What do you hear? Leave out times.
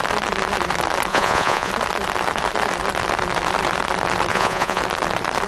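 Steady rain falling on a surface: a dense, even patter of drops with no breaks.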